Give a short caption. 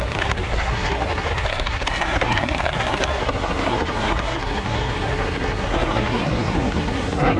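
Wind rushing and buffeting over a GoPro action camera's microphone during a skydive. It is a loud, steady roar that surges briefly a few times.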